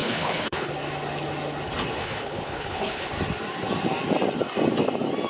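Steam locomotives: first a steady hiss of steam escaping beside a small engine's wheels. Then LNER A3 Pacific Flying Scotsman working, its exhaust and mechanical noise building irregularly and growing louder, with a few brief high squeals near the end.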